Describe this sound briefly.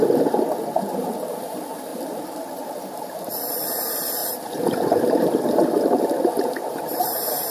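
Scuba diver's regulator breathing underwater.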